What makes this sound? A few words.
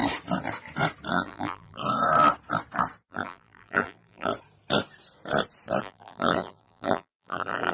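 wild boar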